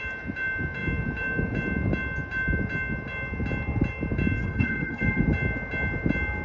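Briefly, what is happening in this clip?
Diesel freight locomotive approaching.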